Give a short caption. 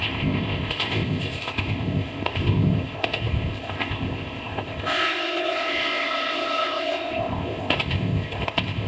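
Locomotive 2919 running along the track, a steady rumble and clatter of wheels on rails heard from the cab. Late on.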